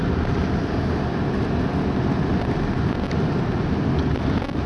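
Steady road and engine noise from a moving car, heard inside the cabin.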